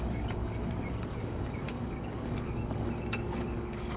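Outdoor background: a steady low hum with faint short chirps recurring, and a few light footsteps on pavement; a sharper click a little after three seconds in.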